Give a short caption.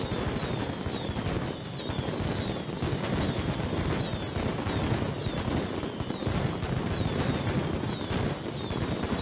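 Mascletà: strings of masclet firecrackers hung on cords exploding in rapid, unbroken succession, a dense rattle of bangs, with short whistles falling in pitch over and over above it.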